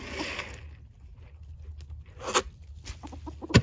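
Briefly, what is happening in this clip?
A flock of chickens clucking and calling around scattered feed.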